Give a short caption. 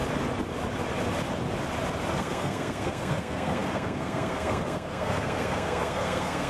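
A boat's engine runs steadily under heavy wind buffeting on the microphone and the wash of rough sea.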